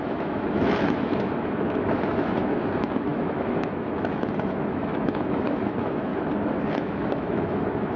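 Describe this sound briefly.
Many fireworks and firecrackers going off at once across a city: an unbroken din of pops and bangs, with sharper individual bangs standing out now and then.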